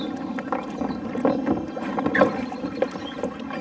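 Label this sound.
kayak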